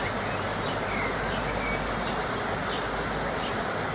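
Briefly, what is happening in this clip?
Sfenj dough deep-frying in hot oil: a faint sizzle dotted with quick crackling pops.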